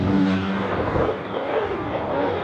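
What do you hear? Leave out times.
Turbocharged race car engines at full throttle as cars pass. The pitch climbs through each gear and drops sharply at each upshift, several times over.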